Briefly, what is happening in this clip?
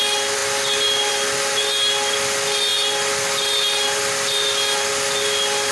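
Stepcraft M1000 CNC router running a job: a steady spindle whine with the stepper motors chirping in short runs as the axes move.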